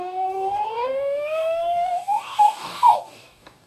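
A child's voice holding a long drawn-out "aaa" vowel, slowly rising in pitch for about two and a half seconds, then breaking into a few short vocal sounds and a quick swoop up and down near the third second.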